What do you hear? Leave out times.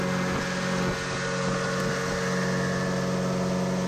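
A boat's engine running steadily at speed.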